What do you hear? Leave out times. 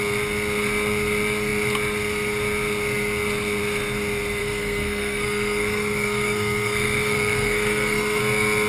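Outboard motor driving an inflatable boat at steady cruising speed.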